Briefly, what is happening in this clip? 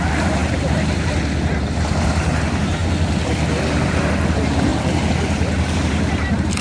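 Wind rumbling on the microphone over small waves lapping at a lake shore.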